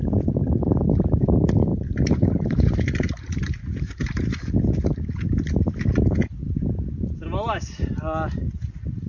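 Wind buffeting the microphone, a heavy, fluttering low rumble, mixed with rustling of reeds and grass as a man moves among them. Near the end the rumble eases and a man's voice gives a couple of short sounds that rise and fall in pitch.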